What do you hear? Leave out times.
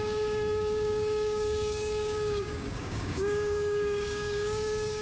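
Steam whistles of a multi-engine train of geared logging steam locomotives blowing as it passes.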